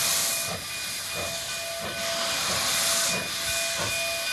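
Narrow-gauge K-36 steam locomotive No. 484 hissing steam from its open cylinder cocks, a steady loud hiss. Soft exhaust chuffs come about every two-thirds of a second as it works slowly.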